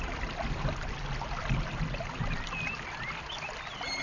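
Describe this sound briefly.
Waterfall rushing steadily.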